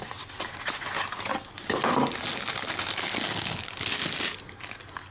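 A clear plastic bag crinkling and rustling as it is handled and pulled off a small camera, densest in the middle. It dies away, then one sharp knock comes near the end.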